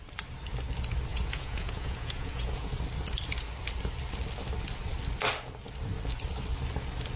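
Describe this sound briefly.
Firewood logs burning, crackling with many small scattered ticks over a low steady rumble.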